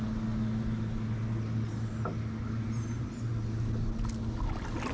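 A boat motor running with a steady low hum.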